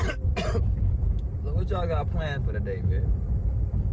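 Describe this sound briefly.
Car engine and road noise heard from inside the cabin while driving. The low rumble grows louder as the car gets moving.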